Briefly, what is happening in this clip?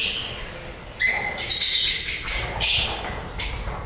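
A colony of lovebirds chirping: clusters of short, high, shrill chirps, overlapping and coming in bursts.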